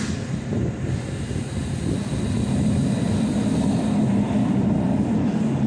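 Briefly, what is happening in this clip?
Steady low rumble of commercial kitchen exhaust hood fans and ventilation.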